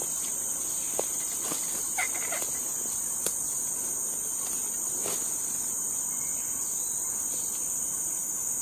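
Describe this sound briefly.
Steady high-pitched drone of an insect chorus.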